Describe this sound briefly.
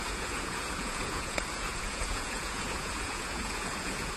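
Small woodland stream flowing steadily, a continuous trickle and gurgle of water, with an occasional faint tap.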